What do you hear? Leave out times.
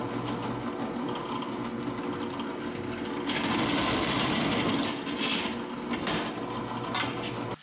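Drill press motor running steadily.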